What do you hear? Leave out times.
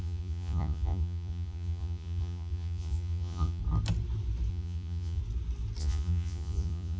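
Yellow-headed monitor lizard eating quail eggs: a few sharp, scattered clicks and crunches of jaws and eggshell over a steady low rumble.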